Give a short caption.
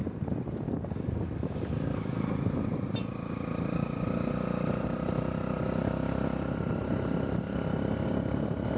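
Motorcycle engine running steadily while riding along the road.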